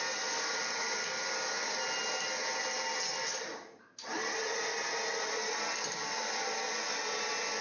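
Overhead electric hoist motor running steadily as it lifts a car body on straps. It winds down briefly about halfway through, then starts again sharply and carries on.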